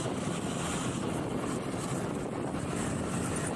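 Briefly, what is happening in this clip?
Steady noise of riding along a street as a passenger: a vehicle running, with wind and road rumble on a phone microphone.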